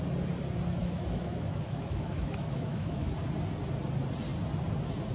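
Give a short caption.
Steady outdoor background noise, a continuous low rumble with a few faint ticks.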